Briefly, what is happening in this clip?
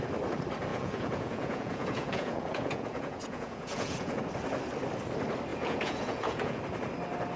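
Narrow-gauge passenger train running along the line: a steady rumble from the wagon.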